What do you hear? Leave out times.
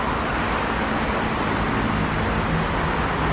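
Steady city street traffic noise.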